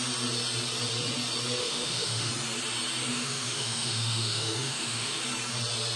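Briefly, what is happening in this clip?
Electric angle grinder fitted with an about 80-grit flap disc, sanding the surface rust off the steel top of a welding table.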